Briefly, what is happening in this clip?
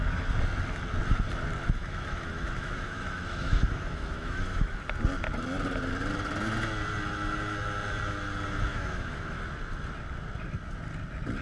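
KTM 300 EXC two-stroke dirt bike engine being ridden hard, its pitch rising and falling with the throttle.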